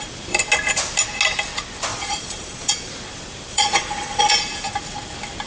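Small metal S-hooks clinking against a steel plate as they are hooked through its drilled holes: scattered light metallic clinks, a couple near the middle ringing briefly.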